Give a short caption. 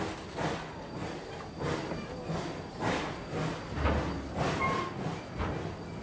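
Rio Grande Southern #20's narrow-gauge steam train on the move: a steady run of uneven clanks and clacks from the locomotive, wheels and cars.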